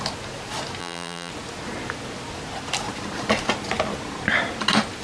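Gritty potting mix being picked away from a plant cutting with a thin tool and brushed about in a plastic tray: quiet at first, then a scatter of small ticks and scrapes, the sharpest near the end.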